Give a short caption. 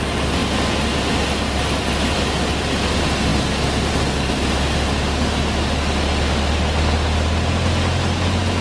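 Cessna 152's four-cylinder Lycoming engine and propeller running steadily on approach to land, heard from inside the cabin with steady airflow noise.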